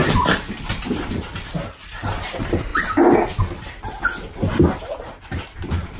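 Coton de Tulear puppies and their mother in rough play, with short puppy whimpers among the scuffling and paws on the floor and pads.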